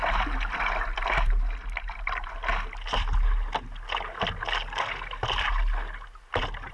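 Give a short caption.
Sea water splashing and sloshing against the nose of a stand-up paddleboard as it is paddled, a close wash of water noise broken by many sharp splashes.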